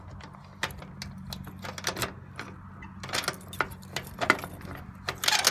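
Keys and a slightly rusty laminated steel padlock clicking and clinking against a metal door hasp as the lock is worked open and pulled off, with the loudest metallic clinks in the second half.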